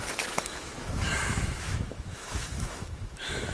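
A man breathing hard close to the microphone, two heavy breaths about two seconds apart, over rustling of coat fabric and handling noise, with a few sharp clicks about half a second in.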